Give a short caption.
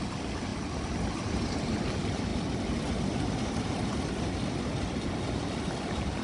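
Rough storm surf breaking over a rocky shore: a steady, churning rumble of waves with wind rumbling on the microphone.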